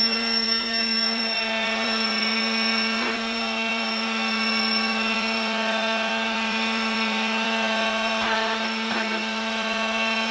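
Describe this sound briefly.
Small battery motor of a Casdon toy Dyson V8 cord-free vacuum running with a steady high whine with many overtones.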